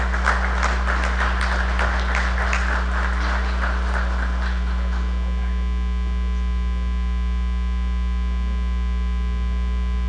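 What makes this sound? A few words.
applause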